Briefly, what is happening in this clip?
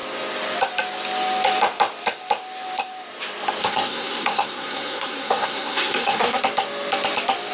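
Wood chisel being tapped into a hardwood joint: quick clusters of sharp clicking knocks as the blade is driven and chips break away, over a steady background hum.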